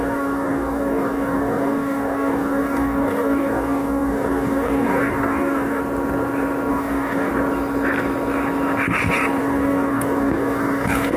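Steady low electrical hum, with a few faint clicks and taps in the last few seconds from handling the pearl beads and needle.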